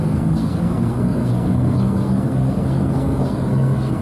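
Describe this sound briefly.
A steady low mechanical hum, like an engine running, with faint short high ticks scattered through it.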